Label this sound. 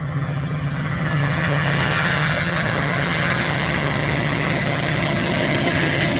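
train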